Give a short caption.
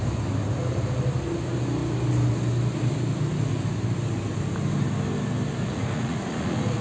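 Steady low hum of background noise.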